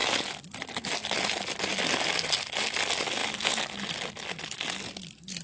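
Clear plastic wrapping crinkling in the hand as a small die-cast toy car is unwrapped, a dense crackle that dies down near the end.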